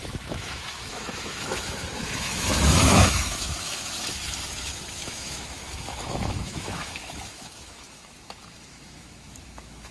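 Toyota RAV4 hybrid driving through a muddy puddle and past at low speed: tyres splashing through water and mud, loudest about two and a half seconds in, with a second smaller surge a few seconds later before the tyre noise fades.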